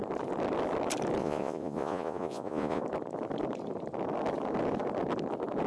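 Loud, steady wind noise across the microphone, with a few sharp knocks as a short-handled hoe chops into wet mud.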